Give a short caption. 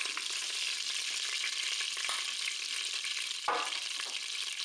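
Rendered duck fat sizzling and bubbling hard in a Cookeo multicooker's pot on its browning setting.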